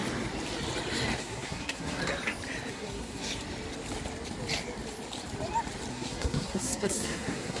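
Indistinct chatter of passers-by, with a steady low rumble of wind buffeting the microphone.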